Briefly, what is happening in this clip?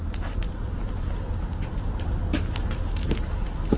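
Wood fire in an outdoor fire pit crackling.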